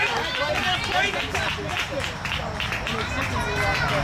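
Spectators along a cross-country course talking and calling out over one another, with the footfalls of runners passing on a dirt trail.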